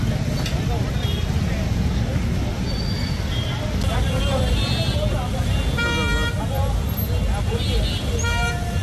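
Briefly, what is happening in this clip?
Crowd chatter over a steady low rumble of slow traffic, with vehicle horns honking.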